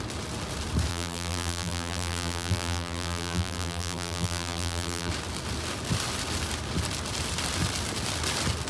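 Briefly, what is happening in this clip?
Heavy rain striking a moving car, a dense patter of irregular drop hits over a steady low rumble of road and tyre noise.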